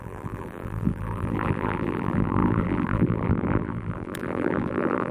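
Aero L-39 Albatros jet trainer in flight: the steady noise of its single turbofan engine, growing louder from about half a second in.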